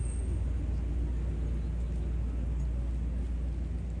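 City street ambience dominated by a steady low rumble of motor traffic.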